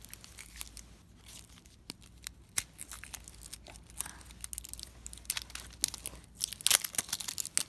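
Plastic shrink wrap being torn and peeled off a cylindrical toy container by hand, a run of crinkling crackles and short tearing sounds, loudest near the end.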